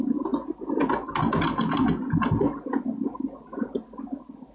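Clicking of a computer mouse and keyboard: a quick run of sharp clicks about one to three seconds in, then scattered single clicks.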